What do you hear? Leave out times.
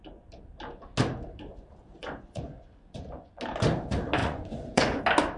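Table football in play: the ball, plastic figures and steel rods clacking and knocking in a rapid, uneven series of sharp hits.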